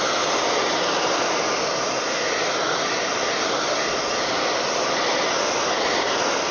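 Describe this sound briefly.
Hand-held hair dryer blowing steadily, drying a fresh coat of matte varnish.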